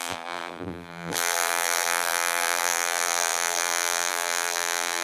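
Electric angle grinder spinning up with a few short knocks as it touches the work, then grinding steadily and loudly from about one and a half seconds in, with a high whine over the grinding. The disc is cutting into a rusted, seized end plate on a Ski-Doo Elan axle shaft.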